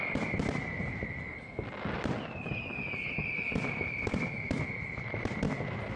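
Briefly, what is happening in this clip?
Fireworks display with aerial shells bursting in many sharp bangs and booms, over a steady crackling rumble.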